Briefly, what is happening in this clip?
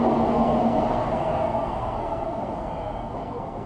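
Shinkansen bullet train pulling out of the station past the platform.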